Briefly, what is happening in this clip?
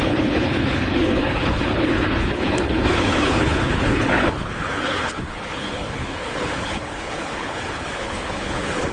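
Airbus A320-family jet airliner climbing out overhead, its engines roaring with a high whine that slowly falls in pitch as it passes.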